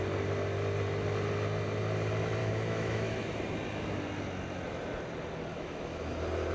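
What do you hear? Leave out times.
A 125 cc motorcycle engine pulling steadily up a climb.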